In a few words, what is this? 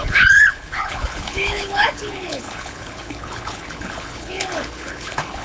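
children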